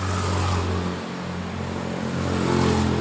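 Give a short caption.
A steady, even hiss.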